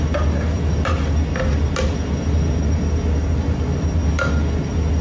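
About half a dozen light clinks of a metal jug and spatula against stainless steel baking trays, as cheese sauce is poured and spread. Under them runs a steady low hum.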